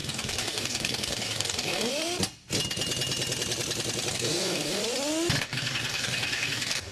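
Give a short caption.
Pneumatic impact wrench hammering on the bolts of bulldozer track pads as they are loosened.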